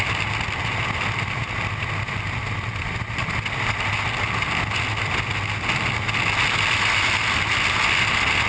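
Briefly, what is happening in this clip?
Steady wind rush over a GoPro camera in skydiving freefall.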